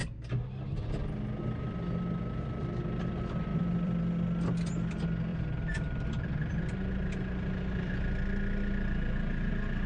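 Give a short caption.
Tractor diesel engine running steadily, heard from inside the cab.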